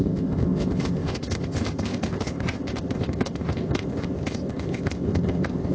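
Steady low cabin rumble of an Airbus A320 rolling down the runway after touchdown. Through most of it runs a rapid, irregular series of sharp clicks and rattles.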